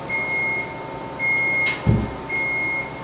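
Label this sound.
therapy laser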